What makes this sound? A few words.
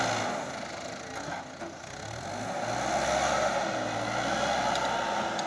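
telehandler engine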